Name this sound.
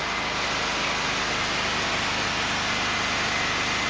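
truck engine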